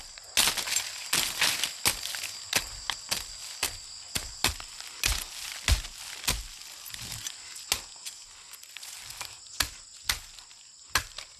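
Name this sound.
chopping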